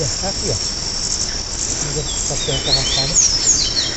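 Insects chirring steadily at a high pitch, faint, with a few short high gliding chirps in the second half.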